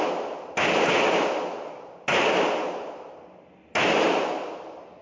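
Four handgun shots fired one at a time on an indoor shooting range, each a sharp crack followed by a long echoing decay off the range walls. They come about one to one and a half seconds apart.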